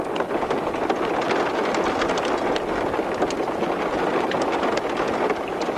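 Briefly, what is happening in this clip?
Rain falling steadily, with many sharp drop hits.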